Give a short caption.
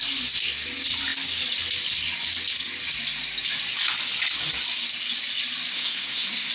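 Bathroom sink tap running in a steady stream while hands splash water up onto a face, with irregular splashes throughout.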